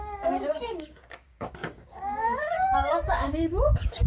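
A young child crying: two drawn-out, high-pitched, wavering cries, the second one longer, starting about two seconds in.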